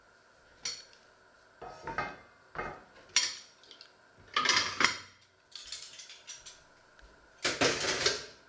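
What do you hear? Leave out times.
China plates and a stainless steel pot lid clattering and clinking as they are set down and moved about on a wooden counter.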